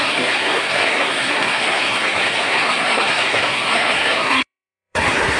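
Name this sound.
stream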